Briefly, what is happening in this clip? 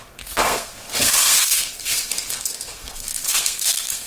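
Foil trading-card pack wrappers crinkling and being torn open by hand, in several short rustles and rips.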